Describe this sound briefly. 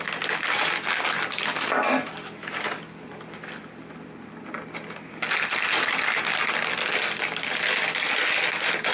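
Plastic bag and bubble-wrap packaging crinkling and rustling in irregular crackles as it is cut open with scissors and pulled apart.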